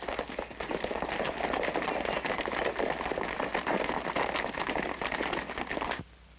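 Hoofbeats of a group of horses galloping on a dirt track, a dense rapid clatter that cuts off suddenly near the end.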